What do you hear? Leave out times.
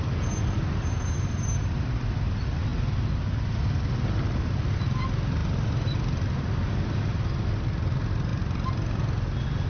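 Steady street traffic noise from passing motor vehicles, heaviest in the low range.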